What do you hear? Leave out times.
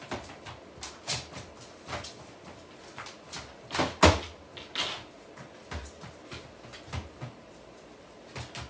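Shiba Inu's paws and claws tapping and knocking on a plastic pet-toilet tray and pee pad as it circles and hops before pooping: scattered clicks with a few louder thumps.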